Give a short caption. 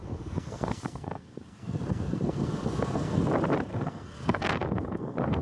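Wind buffeting the phone's microphone on a moving two-wheeler, a loud gusty rush over the rumble of the ride.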